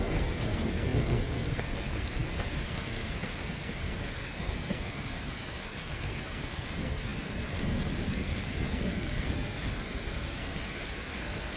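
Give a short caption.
Steady rain falling and splashing on wet pavement during a thunderstorm, with thunder rumbling.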